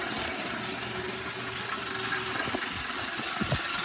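Battery-operated Santa Fe toy locomotive running on its track, its small motor and gears whirring steadily, with a couple of sharp clicks about three seconds in.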